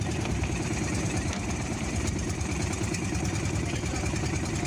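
Outrigger boat's engine running steadily and loudly, with a fast even chugging, as the boat heads out.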